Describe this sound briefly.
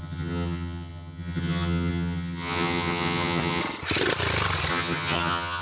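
Motorcycle engines running, several short recordings cut one after another.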